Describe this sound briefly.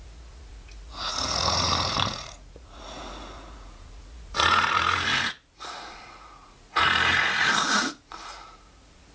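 A man snoring.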